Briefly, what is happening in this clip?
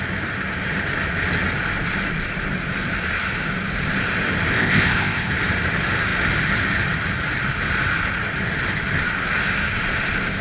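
Telemark skis hissing and scraping over groomed snow, with wind rumbling on the microphone.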